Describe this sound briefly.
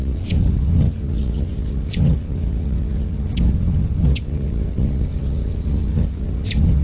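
Hummingbird hovering close, its wings making a steady low hum that swells and fades, with scattered short sharp chip notes.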